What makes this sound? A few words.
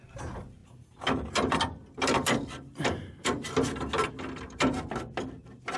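trunk hinge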